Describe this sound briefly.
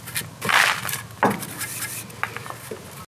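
Cordless drill with a long auger bit boring a peg hole through oak timbers for a draw-bored joint. A run of short stabs on the trigger comes first.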